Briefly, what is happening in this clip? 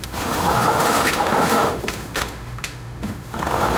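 Cord being pulled out of a car trunk hand over hand.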